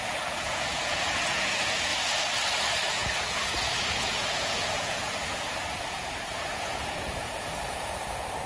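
Ocean surf breaking and washing up the beach, a steady rush that swells to its loudest about two and a half seconds in and then eases off.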